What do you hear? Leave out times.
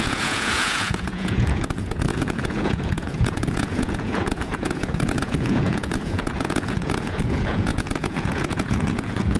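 Aerial fireworks display: shells bursting in a dense, unbroken run of bangs, many close together.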